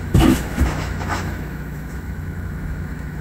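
Mostly near silence, with two faint, short rustles or taps about half a second and half a second in as a ribbon korker bow is handled and set down on a cutting mat.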